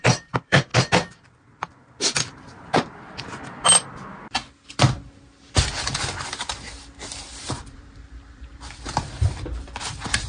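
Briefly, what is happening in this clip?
Quick bursts of sharp hammer strikes on leatherworking tools, about four to six taps per burst.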